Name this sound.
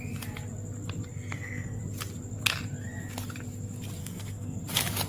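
bird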